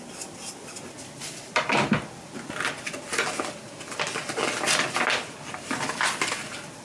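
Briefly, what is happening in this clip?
Unpacking an espresso machine's parts: plastic wrapping rustling, and cardboard and glass cups being handled and set down with knocks and clinks, in clusters with short pauses between.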